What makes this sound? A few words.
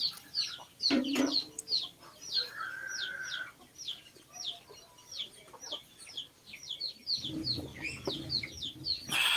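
rooster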